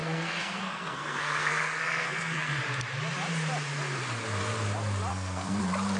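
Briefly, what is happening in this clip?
Rally car engines driven hard through a tight bend one car after another, each revving up in rising steps and dropping sharply in pitch at each gear change or lift, over tyre noise on tarmac.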